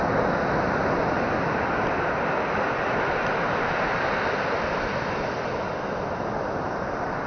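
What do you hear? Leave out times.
Ocean surf breaking and washing up a sandy beach.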